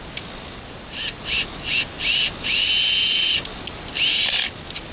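Cordless drill driving screws into the coop's wooden egg door. The motor whines up in several short pulls of the trigger and one longer steady run of about a second, with a sharp click near the end.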